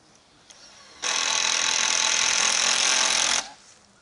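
Power drill running in one steady burst of about two and a half seconds, starting about a second in.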